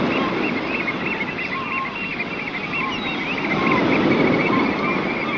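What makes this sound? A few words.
waves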